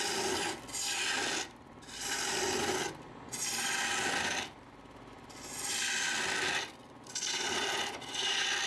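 A woodworking tool rasping against wood in about eight strokes, each lasting around a second, with short pauses between them.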